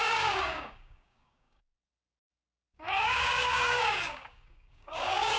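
Elephant trumpeting: three loud calls, each about a second long, rising and then falling in pitch, with a low rumble under each. The first comes right at the start, a longer one about two and a half seconds in, and the third near the end.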